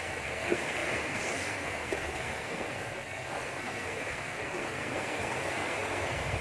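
Steady wash of small waves on a sandy shore, a continuous even hiss.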